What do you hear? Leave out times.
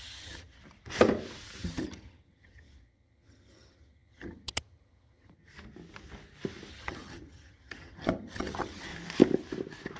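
Microfiber dust mitt rubbing along window blind slats: irregular swishing wipes, with the slats knocking and clacking against each other, and a single sharp click late on.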